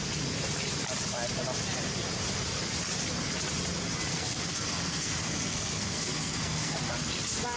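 A steady low rumble of background noise. A few faint, brief clicks and squeaks come about half a second in and again near the end.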